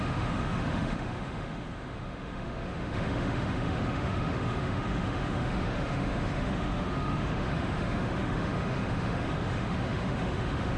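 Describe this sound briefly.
Steady, loud din of a ship's engine-room machinery running, with a constant high whine through it.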